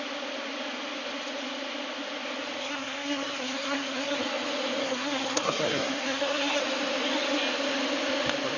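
Honeybees massed at a hive entrance buzzing steadily, a hum with a clear pitch. It grows a little louder about halfway through, with a short click about five and a half seconds in.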